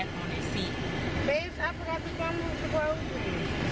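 Car cabin noise: a steady low rumble from the moving car. A person's voice talks briefly in the middle.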